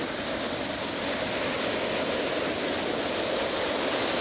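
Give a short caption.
Ocean surf breaking and washing onto a sand beach: a continuous rushing wash with slow rises and falls in loudness.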